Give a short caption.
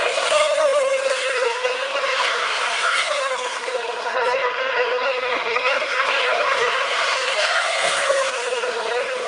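2012 Formula One cars' 2.4-litre V8 engines going past at high revs, one pass after another: the pitch falls as a car slows for the corner and climbs again as it accelerates away. The sound shifts abruptly several times where shots are spliced together.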